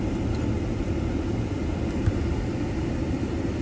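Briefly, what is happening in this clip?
Steady low rumble of a vehicle driving along a highway, its engine and tyre noise heard from inside the cab.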